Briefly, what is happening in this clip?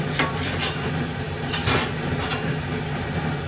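Cookware and utensils clattering as they are handled and set down: a string of separate clinks and knocks.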